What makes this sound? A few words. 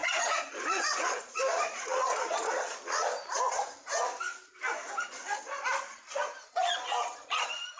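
dog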